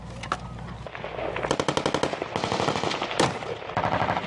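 Automatic weapon fire close by: three short, rapid bursts starting about one and a half seconds in, with one louder single shot between the second and third, fired as tracers to mark a target.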